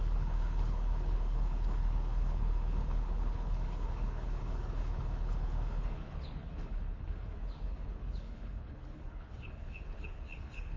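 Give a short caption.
A motor vehicle engine running steadily.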